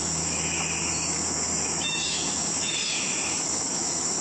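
Steady high-pitched insect chorus.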